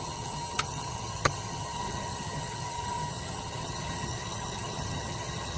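Steady background hiss with a faint high steady whine, broken by two light clicks about a second and just under one and a half seconds in as the vinyl-wrapped part is handled.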